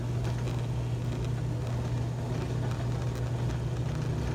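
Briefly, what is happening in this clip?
ATR 42-600's Pratt & Whitney PW127 turboprop engines and six-bladed propellers at takeoff power during the takeoff roll, heard from inside the cabin: a loud, steady propeller drone with a low rumble beneath.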